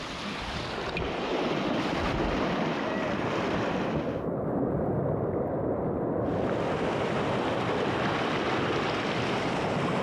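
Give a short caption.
Loud, steady rush of river whitewater heard from a kayak.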